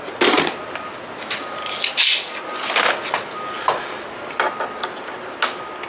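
Sharp clicks and light metallic clanks of a hand tool working at the oil drain hose fitting on a zero-turn mower's engine, about six separate knocks spread over several seconds.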